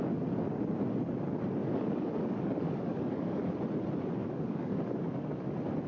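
Steady wind noise buffeting the camcorder microphone, a dense rumbling hiss that eases a little near the end.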